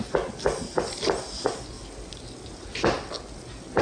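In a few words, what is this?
swallowing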